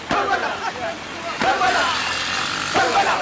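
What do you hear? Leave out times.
Crowd of marchers chanting in unison.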